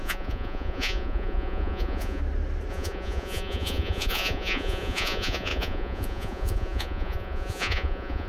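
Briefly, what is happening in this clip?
Irregular plastic clicks and snaps as a laptop's keyboard and case are pried and handled with a metal pry tool, over a steady low hum.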